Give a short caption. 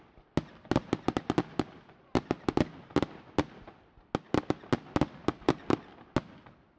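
Aerial fireworks bursting.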